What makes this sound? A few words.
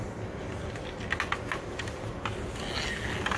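toy car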